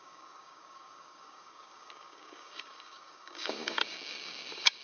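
A faint steady outdoor hiss with a constant high buzz. From about three and a half seconds in comes louder rustling with sharp clicks, typical of a hand-held camera being handled and shifted.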